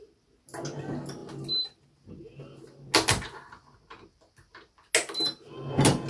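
Badminton racket being strung with BG80 string: a rasping pull of string lasting about a second, then sharp clicks and clacks of the stringing machine's clamps and tensioner, once near the middle and twice near the end.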